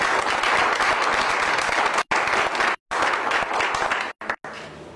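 Audience applauding, a small group clapping steadily, with a few brief moments where the sound cuts out entirely. The applause stops near the end.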